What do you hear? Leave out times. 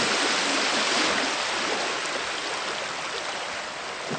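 Steady rushing noise of wind and sea surf at the shore.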